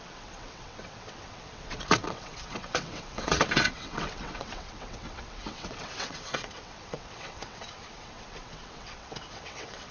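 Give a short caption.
Metal clicking, scraping and light knocks as a lock nut is threaded and tightened onto an electrical connector at a box knockout.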